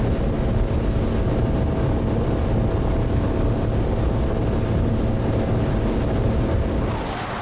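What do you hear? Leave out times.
Motorboat running at speed.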